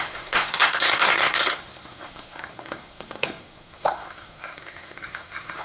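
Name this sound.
plastic eggs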